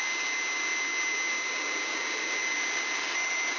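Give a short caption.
Leaf blower running steadily: a rush of blown-air noise with a high, steady whine over it that holds the same pitch throughout.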